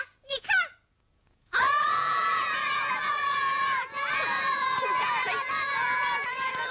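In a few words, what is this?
children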